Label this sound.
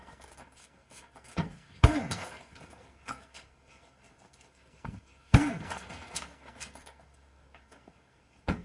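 punching bag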